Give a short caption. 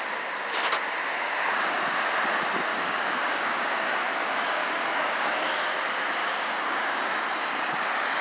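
Ocean surf breaking against a rocky shore, a continuous wash of crashing waves.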